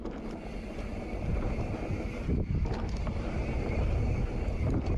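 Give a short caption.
Wind buffeting the microphone as a mountain bike descends a rough dirt downhill trail, with the bike rattling and knocking over bumps throughout.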